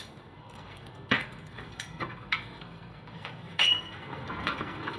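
Several sharp knocks and clicks of objects being handled, the loudest about four seconds in with a short metallic ring, over low rustling.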